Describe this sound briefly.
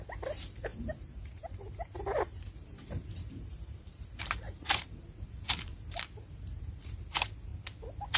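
Natal spurfowl pecking seed from a plastic bottle feeder.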